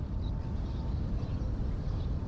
Mariánské Radčice, Tschechische Republik - Martins and Black Redstarts in the Morning
Sunday morning in front of the monestary.